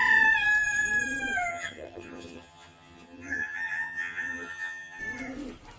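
A rooster crows loudly at the start, one long call that falls in pitch as it ends about one and a half seconds in. A fainter, steadier crow follows from about three seconds in. Under both, domestic pigeons coo in a steady run of low repeated phrases.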